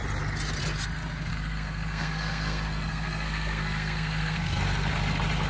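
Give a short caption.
Komatsu D20P bulldozer's diesel engine running steadily.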